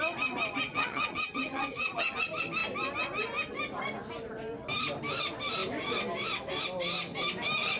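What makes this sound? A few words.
falcon chick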